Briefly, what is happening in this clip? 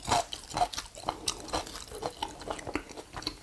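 Close-miked chewing of a mouthful of steamed mandu dumplings.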